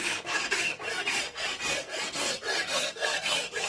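Hand file rasping the rim of a freshly cast bronze uruli in even back-and-forth strokes, about four a second. This is the filing that cleans up the rough casting before it can be polished.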